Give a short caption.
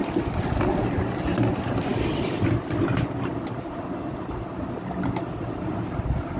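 A steel ladle stirring sattu and water in a steel pot: the liquid swishes, with frequent sharp clinks of the ladle against the pot.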